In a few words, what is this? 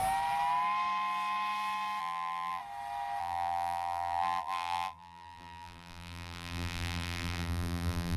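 steam whistle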